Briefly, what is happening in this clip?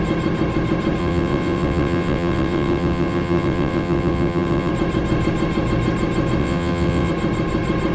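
Combustion-engine air compressor running steadily at a constant pace: a continuous mechanical drone with a fast, even pulse underneath.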